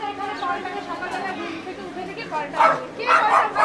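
Several voices talking over one another in a complaining chatter, getting louder about three seconds in.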